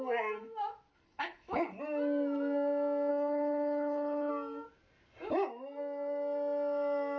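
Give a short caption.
A husky-type dog howling in a high voice.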